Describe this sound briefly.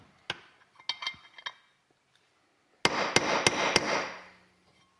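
A hammer striking a socket used as a driver to press a ball bearing into an aluminium water pump housing. The blows come in short rapid flurries and single taps with pauses between, some with a metallic ring. The bearing is wrapped in thin shim stock to make up for a slightly oversized bore and give it an interference fit.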